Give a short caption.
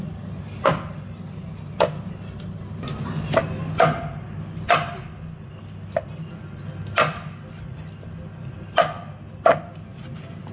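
Cleaver chopping barbecued chicken into pieces on a chopping board.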